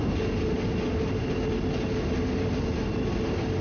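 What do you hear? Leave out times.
Freight train rolling, heard from aboard a car: a steady loud rumble of steel wheels on rail with a steady hum.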